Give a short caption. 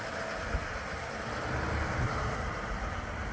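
City bus engines and road traffic. A Mercedes-Benz Citaro single-decker bus pulls away from the kerb.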